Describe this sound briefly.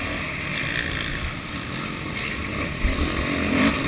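Continuous engine noise mixed with wind on the microphone, swelling and easing in level without a break.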